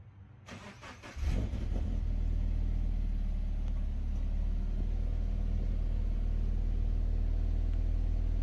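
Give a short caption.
Subaru BRZ's flat-four engine cold started at the exhaust.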